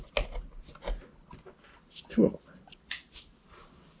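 Small sharp plastic clicks and rustling as a USB cable and LED bulb are handled and plugged in, bunched in the first second with a few more clicks later. A single spoken word comes about halfway through and is the loudest sound.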